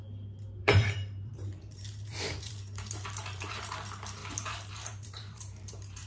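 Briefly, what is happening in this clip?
Steel kitchen utensils clinking, scraping and knocking against a bowl while henna powder is wetted with water and mixed.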